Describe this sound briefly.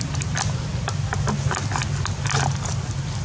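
Thin clear plastic cup crackling and clicking irregularly as a young monkey grips it and pushes its face into it.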